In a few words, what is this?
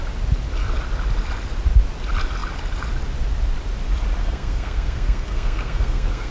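canoe paddle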